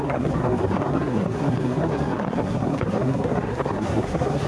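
Wind rushing and buffeting over the microphone of a motorcycle riding at about 50 km/h, with the bike's engine running steadily underneath.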